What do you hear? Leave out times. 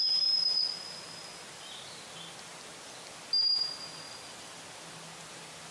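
Gundog whistle signals to a dog working a blind retrieve.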